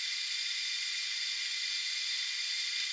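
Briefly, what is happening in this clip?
Jobsite table saw's motor running with a steady high whine.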